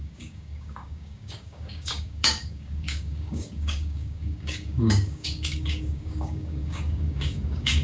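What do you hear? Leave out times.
A metal spoon clinking and scraping against a ceramic bowl while people eat, a scatter of short, sharp, irregular clicks over a low steady hum.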